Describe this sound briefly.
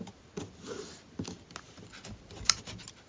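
Small clicks and short scratches of fingers handling a thin strip of double-sided adhesive tape and pressing it along a tablet's frame.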